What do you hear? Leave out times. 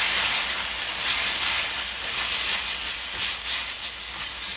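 Gochujang-marinated pork with onion and carrot sizzling in an oiled stainless steel pan as it is stir-fried.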